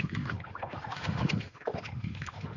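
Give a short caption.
Water slapping against the hull of a small outrigger boat, with wind buffeting the microphone in uneven gusts.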